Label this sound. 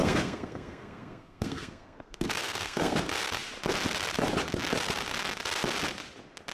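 fireworks cake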